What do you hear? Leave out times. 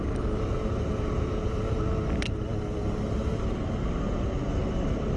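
Racing go-kart engine heard from onboard, revving up in pitch along the straights and dropping back as it slows for corners, again and again through the lap. A few faint clicks sound over the engine.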